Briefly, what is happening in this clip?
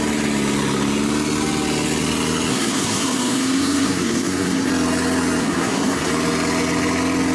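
Off-road 4x4 buggy's engine idling steadily while the buggy sits bogged nearly to its roof in a deep mud pit, breathing through its raised snorkel.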